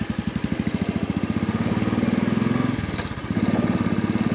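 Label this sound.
motorcycle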